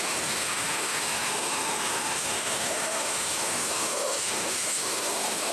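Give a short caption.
CNC plasma cutter torch cutting thin sheet metal.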